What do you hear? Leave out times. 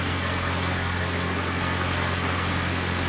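Small tractor engine running steadily while driving a belt-and-pulley mower through strawberry plants: a constant low drone with a strong low hum that does not change.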